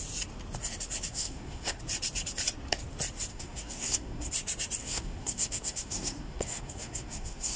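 Lint-free nail wipe rubbed briskly over fingernails to degrease them before a new gel coat: faint, quick scratchy strokes, several a second, in short runs with brief pauses.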